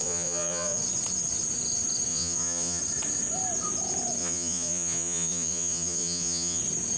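Insects chirring in a steady, high, continuous tone, with a couple of short bird calls about two and a half and three and a half seconds in.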